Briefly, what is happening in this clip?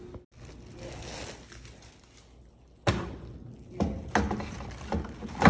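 About five sharp knocks and clunks of an LG range's plastic control panel housing and control boards being handled during disassembly.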